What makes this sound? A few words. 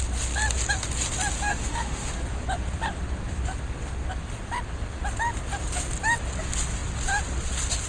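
magpie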